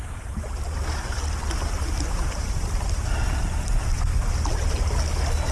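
Steady low wind rumble on the microphone as the boat moves slowly on the water, with a light knock about three and a half seconds in.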